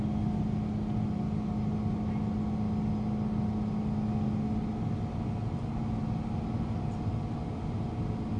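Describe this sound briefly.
Kawasaki Heavy Industries C151 train standing at a station platform with its doors open: a steady hum from the stationary train's onboard equipment over station background noise.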